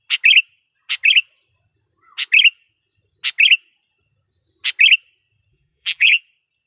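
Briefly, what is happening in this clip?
Sooty-headed bulbul calling.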